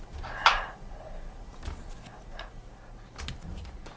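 Cutlery clinking against dishes at a dinner table: a few scattered light clicks, with one sharper clink about two-thirds of a second in, over a low steady hum.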